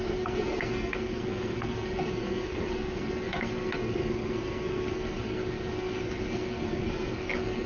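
A wooden spatula stirring and turning beef and thick noodles in a frying pan, with scattered short clicks and scrapes against the pan over a steady background hum.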